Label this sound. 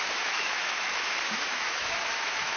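audience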